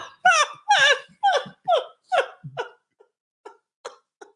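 A person laughing in a run of short high-pitched ha-ha pulses, about two a second, that grow fainter and trail off near the end.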